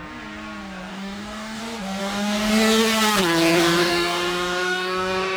Jacksons Ln, Scarborough, UK - gold cup 2022 ... lightweight practice ...
the steve henshaw gold cup 2022 ... lightweight practice ... dpa 4060s on t-bar on tripod to zoom f6 ...